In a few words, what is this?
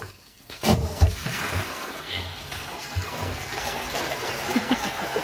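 drain water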